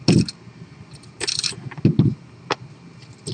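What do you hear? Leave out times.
Scattered metallic clicks and clinks as a U.S. General steel padlock is handled and taken apart by hand, its shackle and small loose parts knocking together.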